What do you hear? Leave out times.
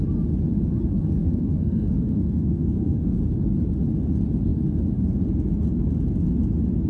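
Boeing 737 cabin noise during a slow taxi.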